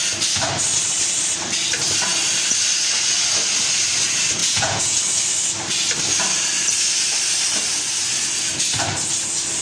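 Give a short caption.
Automatic rigid-box case-making machine running: a steady hiss.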